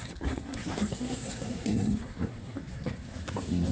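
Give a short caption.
Nano American bully puppies nursing from their mother: small wet clicking suckling sounds, with two short low grunts.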